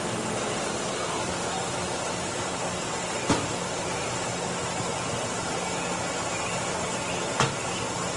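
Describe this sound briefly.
Truck-tire buffing machine and its dust-extraction blower running with a steady rushing noise.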